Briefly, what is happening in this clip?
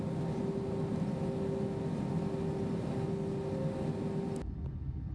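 Cabin sound of an Airbus A320-232's IAE V2500 engines at idle on the taxiway, heard from a window seat over the wing: a steady rumble with a hum.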